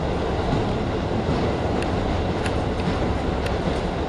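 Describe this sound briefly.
Diesel railcar running at speed, heard from inside: a steady rumble of wheels on rail and engine.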